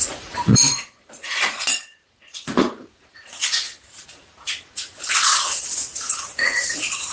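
Metal spoons and chopsticks clicking and scraping against bowls and food containers during a meal: scattered short clinks and knocks, with a stretch of scraping about five seconds in.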